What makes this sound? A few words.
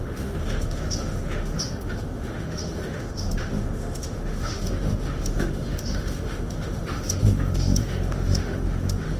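hummingbird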